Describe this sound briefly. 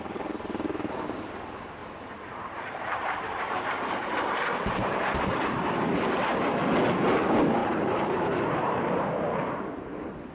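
MV-22 Osprey tiltrotor running on the ground with its rotors turning, a steady loud noise.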